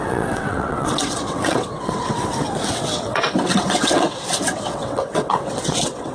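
Dishes washed by hand at a kitchen sink: glasses and crockery clink and knock against each other and the sink several times over running tap water and sponge scrubbing. A faint tone slowly falls in pitch in the background.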